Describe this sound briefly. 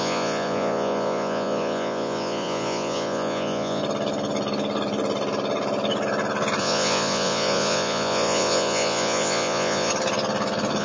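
Motorboat engine running steadily while the boat is under way, a continuous drone with rushing hiss on top.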